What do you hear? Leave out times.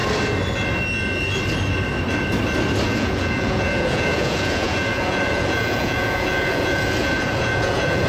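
Double-stack intermodal well cars rolling past close by: a steady, loud rumble of steel wheels on rail. A thin, steady high-pitched whine rides over it.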